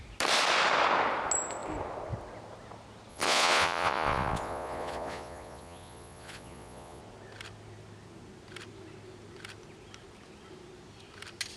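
Two shots from a Taurus PT1911 .45 ACP pistol about three seconds apart, each one loud with a long echo that dies away over about two seconds. Near the end comes one short sharp click.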